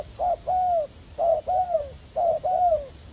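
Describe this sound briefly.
Spotted dove cooing.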